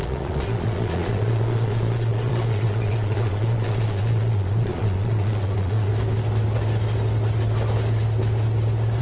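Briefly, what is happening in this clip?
1978 GMC Suburban's stock 350 V8 through dual glasspack mufflers, heard from inside the cabin while driving: a loud, steady low exhaust drone.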